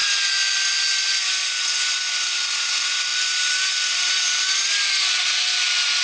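Table saw running steadily with a constant whine, cutting a 5-degree back bevel along a pine stair tread fed face down.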